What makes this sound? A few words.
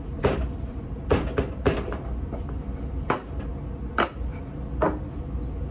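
rolling pin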